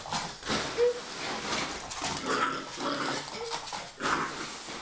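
Puppy making a string of short, high yips mixed with rough, noisy sounds while playing.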